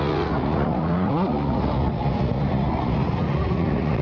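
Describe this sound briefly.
TM MX 125 two-stroke motocross bike's engine revving hard, its pitch climbing and dropping again and again with the throttle and gear changes as it is ridden around a dirt track, heard close up from on board.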